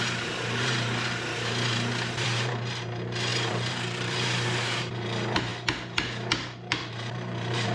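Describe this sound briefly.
Two handsaw strokes through a wooden broom handle.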